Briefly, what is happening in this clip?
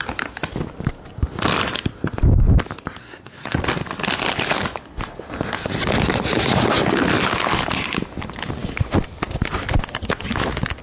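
Crinkly plastic packaging being crumpled and rustled in a baby's hands in irregular bursts.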